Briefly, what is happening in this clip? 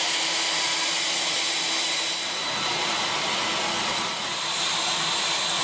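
CNC router's spindle motor running at high speed with a steady whine.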